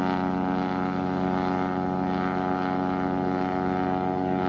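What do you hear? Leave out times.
Horn of the cruise ship Allure of the Seas.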